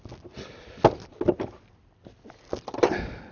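A few knocks and clicks of oil filter parts being handled and fitted into the plastic filter housing in the engine bay, with a short scraping rustle about two and a half seconds in.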